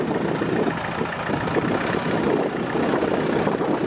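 Kubota L4310 compact tractor's four-cylinder diesel engine running steadily as the tractor moves off slowly.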